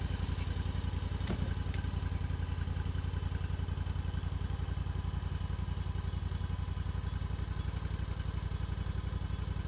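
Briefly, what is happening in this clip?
Homebuilt bandsaw mill's engine running steadily under load as the band blade saws lengthwise through a log.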